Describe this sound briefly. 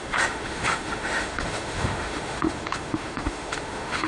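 Dog tugging and mouthing a knotted rope toy: a string of sharp clicks and knocks, with several short huffs of breath.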